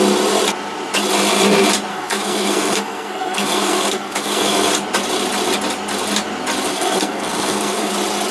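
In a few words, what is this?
sewing machine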